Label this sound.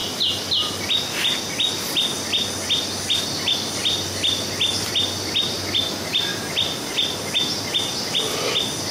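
bird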